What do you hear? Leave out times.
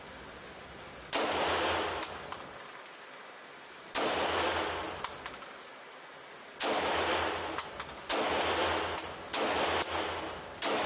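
Sig Sauer P229 Legion pistol in .357 SIG with a custom compensator and Bar-Sto barrel firing ten shots.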